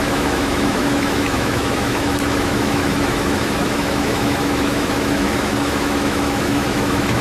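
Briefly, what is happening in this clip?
Steady faint hum and hiss of background room noise, like a fan or appliance running, with one constant low tone and no distinct strokes or clicks.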